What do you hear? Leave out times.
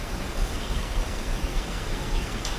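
Small birds chirping in woodland over a steady low rumble.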